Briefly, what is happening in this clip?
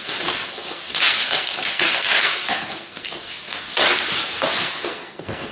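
Clear plastic shrink-wrap crinkling and tearing as it is peeled by hand off a cardboard board-game box.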